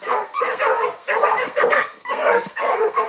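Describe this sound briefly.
Hunting dogs giving tongue on a hare's trail.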